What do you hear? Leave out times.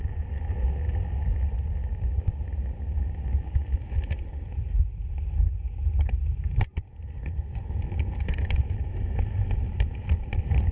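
Ride-on miniature railway train running along the track, heard from a wagon: a steady low rumble of wheels on rail.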